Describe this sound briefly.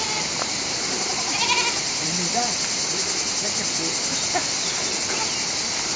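A herd of miniature goats bleating now and then, in short calls.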